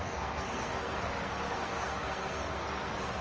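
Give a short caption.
Steady rush of the Rhine's current flowing past the bank, with faint high chirps scattered through and a faint steady low hum.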